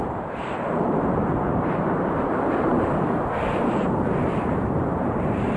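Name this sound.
river rapids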